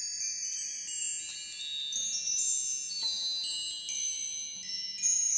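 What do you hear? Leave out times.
Wind chimes ringing.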